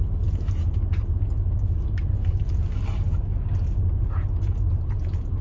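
Steady low rumble of the parked car running, heard inside the cabin, with scattered light clicks and rustles from plastic forks and a paperboard food box as two people eat.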